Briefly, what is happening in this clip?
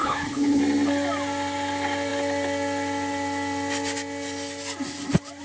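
DIY CNC router milling 6082-T6 aluminium plate with a 4 mm two-flute end mill, under a blast of lubricant: a steady whine of several held tones over a constant hiss, with a whine that rises and falls in pitch as the cutter moves along the profile.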